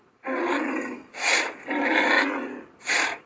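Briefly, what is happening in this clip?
Cape buffalo calls.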